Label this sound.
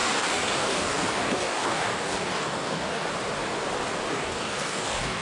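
waterfall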